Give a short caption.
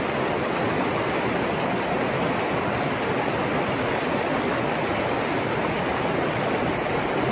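A small mountain stream running high with snowmelt, rushing over rocks and riffles in a steady rush of water.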